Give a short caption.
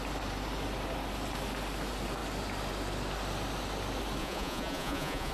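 Hot oil sizzling steadily in a frying pan as raw donut dough rings deep-fry, over a faint low hum.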